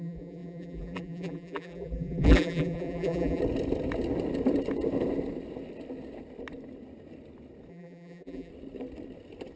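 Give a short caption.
Mountain bike running downhill: tyres rumbling and the bike rattling.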